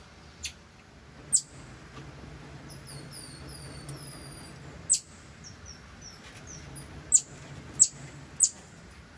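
Cotton-top tamarins calling with high, thin chirps: a run of short falling chirps through the middle, and several sharp, loud squeaks, three in quick succession near the end, over a low steady hum.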